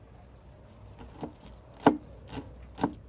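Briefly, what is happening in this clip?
Food preparation with hand utensils.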